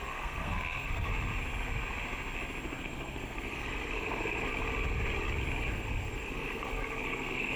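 A distant aircraft engine droning steadily under a low, uneven rumbling noise.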